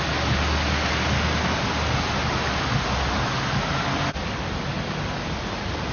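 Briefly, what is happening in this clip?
Heavy rain with cars driving through deep floodwater, their tyres throwing up spray in whooshing swells.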